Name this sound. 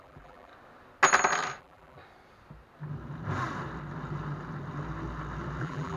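electric drill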